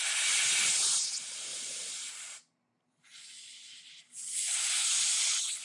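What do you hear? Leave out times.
Canned compressed air hissing through a thin extension straw in two long blasts.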